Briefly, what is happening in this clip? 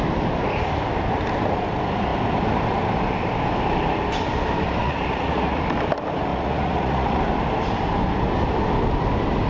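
Indoor racing kart running at race pace, recorded on board: a constant rush of motor, tyre and wind noise with a whine whose pitch slowly rises and falls as the kart speeds up and slows through the corners. A few sharp knocks come through along the way.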